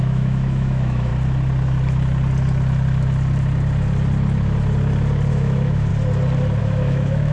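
Compact loader's diesel engine running at a steady speed, heard from inside the cab, as a constant low drone.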